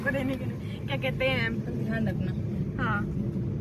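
Steady low road and engine rumble inside the cabin of a moving car, with brief bits of talk over it.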